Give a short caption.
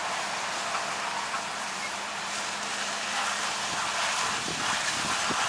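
Steady hiss of water spray and steam as a burning truck is doused with a fire hose.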